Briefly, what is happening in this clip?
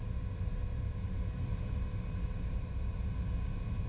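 Sikorsky S-58T's twin PT6T Twin-Pac turboshaft engines running steadily on the ground, heard inside the cockpit. It is a loud low rumble under steady turbine whines.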